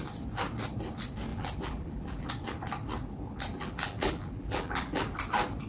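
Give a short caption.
Close-miked chewing and biting of a mouthful of fish curry and rice.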